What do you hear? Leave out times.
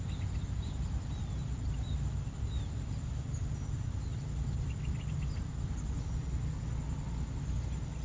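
Outdoor rural ambience: a steady high-pitched insect trill, with scattered short bird chirps and a steady low rumble underneath.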